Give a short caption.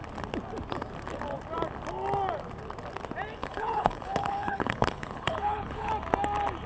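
Football game crowd: scattered single shouts and calls with occasional sharp knocks.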